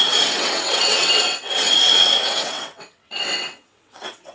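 Upturned stainless steel tumblers being slid and shuffled across a hard floor: a scraping rasp with a high metallic ring for about three seconds, then a few short clinks and knocks.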